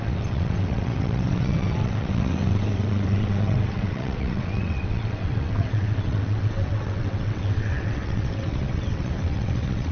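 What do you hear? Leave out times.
Steady low rumble of city traffic.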